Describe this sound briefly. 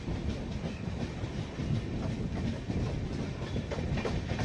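A passenger train coach running over the rails, heard at an open door.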